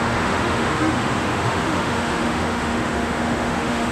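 Steady urban road-traffic noise: an even rushing hum of passing vehicles.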